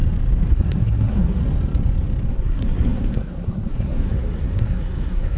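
Mahindra Thar 4x4's engine running under load as it drives up a sand dune, heard from a distance as a steady low rumble.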